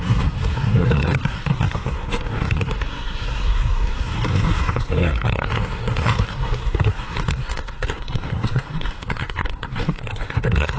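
Strong gusty wind buffeting the camera's microphone: a heavy low rumble broken by many sharp crackling pops.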